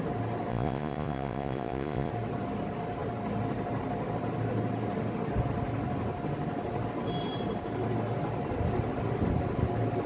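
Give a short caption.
Steady background hum and rumble with a constant mid-pitched drone, and a few faint short high tones scattered through it.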